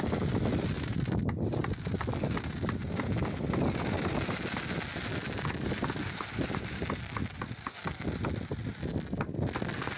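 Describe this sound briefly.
World Class Fireworks 'Motor Mouth' firework cake going off: a continuous, loud barrage of shots launching sparking tails, with dense crackling over a steady high hiss.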